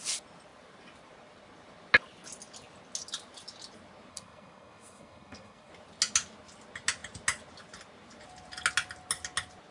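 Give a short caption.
Kitchen cooking sounds: a silicone spatula stirring and clicking against a stir-fry in a wok.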